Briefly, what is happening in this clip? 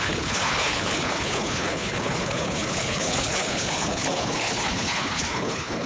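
Southwest Airlines Boeing 737 jet airliner flying low overhead on its landing approach.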